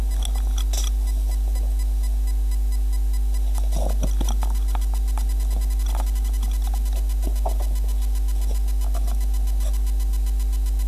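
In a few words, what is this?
electrical hum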